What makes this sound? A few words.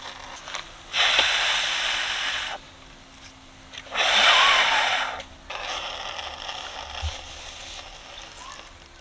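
frying pan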